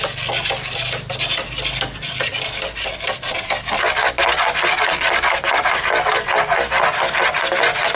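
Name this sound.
bamboo scraping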